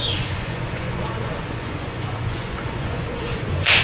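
A single sharp knock against the aluminium cooking pot near the end, over a steady high-pitched pulsing chirr and a low hum.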